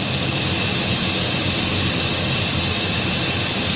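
Steady machine noise from a CNC machining center running: a dense, even rush with a few faint high whines over it.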